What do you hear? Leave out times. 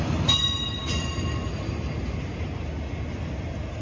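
A freight train of bogie tank wagons rolls past with a steady low rumble of wheels on rail.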